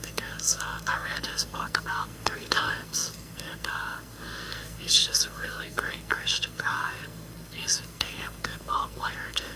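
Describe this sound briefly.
Soft whispered speech running on with short pauses, over a faint steady low hum.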